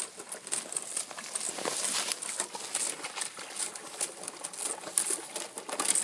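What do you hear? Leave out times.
Thin skim ice cracking and tinkling as a Brittany spaniel swims and breaks a channel through it, with water splashing, a dense steady crackle.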